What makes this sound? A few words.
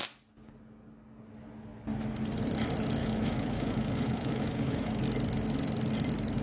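MIG welder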